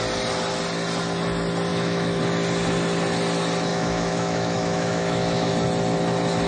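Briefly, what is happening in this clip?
1800 W electric pressure washer running steadily, its pump motor humming at one unchanging pitch under the hiss of the high-pressure water jet.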